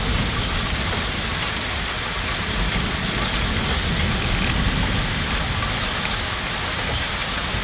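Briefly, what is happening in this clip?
Steady heavy rain pattering on surfaces during a summer thunderstorm, with low rumbles of thunder swelling and fading several times.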